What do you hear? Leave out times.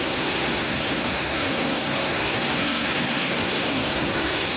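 Belt grinder running steadily with a motor hum, a knife held against its abrasive belt giving a continuous grinding hiss.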